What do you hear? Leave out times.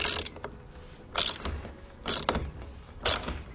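Hand ratchet clicking in short strokes as a fastener is tightened.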